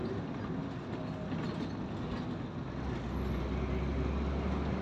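City bus running, heard from inside the cabin: steady engine and road noise with a low engine rumble that swells from about three seconds in, and a few light knocks and rattles.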